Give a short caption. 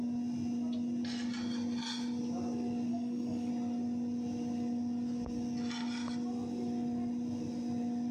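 A spoon scraping and clinking against a frying pan a few times while chicken pieces are scooped out.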